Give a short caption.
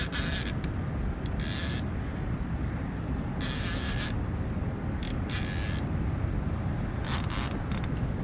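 Fishing reel under the load of a hooked fish, its drag giving line in short buzzing bursts at irregular intervals, over a steady low rumble.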